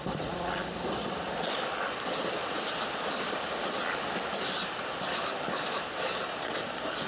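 Felt-tip marker scratching on corrugated cardboard in many short, irregular strokes as it circles pellet holes on a shotgun pattern target.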